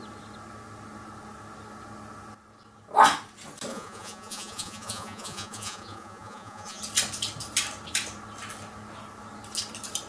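A dog barks once, sharply, about two and a half seconds in, the bark falling in pitch. Scattered light clicks and scratches follow over a steady faint hum.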